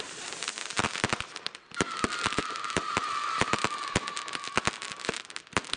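New Year's Eve fireworks going off all around: many sharp overlapping bangs of firecrackers and shells. A rocket whistles upward at the very start, and a long steady whistle from a whistling firework sounds from under halfway in for about three seconds, sagging slightly in pitch.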